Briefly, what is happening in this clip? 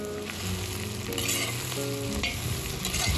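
Food sizzling and frying in a kazan as it is stirred with a long utensil, with a few sharp clicks of the utensil striking the pot.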